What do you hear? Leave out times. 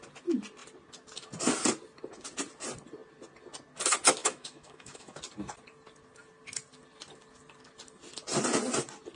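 Noodles being slurped in three loud hissing bursts, with small clicks of chewing and chopsticks in between.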